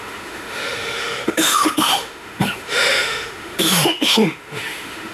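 A person coughing several times: a cluster of coughs about one and a half seconds in and another about three and a half seconds in.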